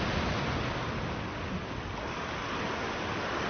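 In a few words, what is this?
ocean waves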